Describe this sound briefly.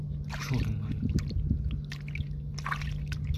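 Hands sloshing and splashing in shallow muddy water, in many short irregular splashes, while groping for fish and snails. A steady low hum runs underneath.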